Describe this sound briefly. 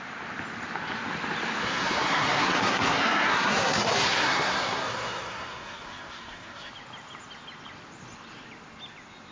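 A road vehicle passes on the wet road.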